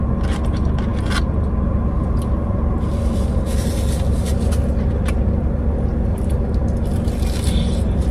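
Fried chicken being handled and bitten: light crackles and scrapes of the crust, with a crunchier patch about three and a half seconds in and a bite near the end. Under it a steady low hum of the car's cabin.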